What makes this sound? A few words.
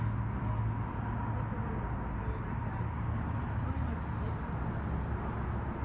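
road traffic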